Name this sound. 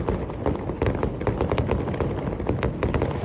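fireworks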